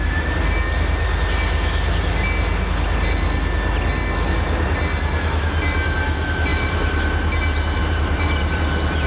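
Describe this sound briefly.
Diesel freight train passing close by: a heavy, steady low rumble from the locomotives and cars, with a high whine that slowly rises and falls in pitch.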